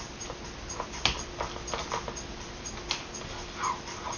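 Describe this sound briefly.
Laminating film being trimmed and pressed onto a foam RC plane wing with a covering iron: scattered light scratching, rustling and tapping, over a faint steady hum.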